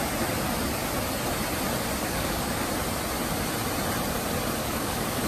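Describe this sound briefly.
A large waterfall pouring over a rock ledge: a loud, steady, even rush of falling water.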